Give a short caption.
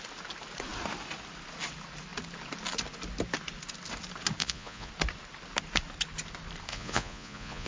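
Plastic stretch wrap being pulled off its roll and wound around a bamboo bed frame, crinkling and crackling in many quick, sharp clicks.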